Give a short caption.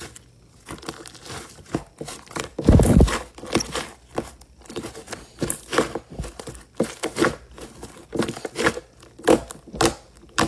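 Thick clay slime being stretched, squeezed and poked by hand: an irregular run of sticky clicks and pops.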